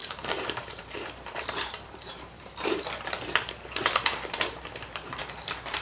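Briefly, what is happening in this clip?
Crunchy spicy Oishi snacks being bitten and chewed close to the microphone, a dense, irregular run of crunches, with some rustling of the plastic snack packets.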